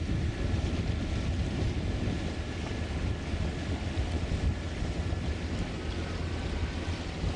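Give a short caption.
Steady low drone of a 1978 Islander Bahama 30 sailboat's inboard engine running under way, with wind noise on the microphone and water washing past the hull.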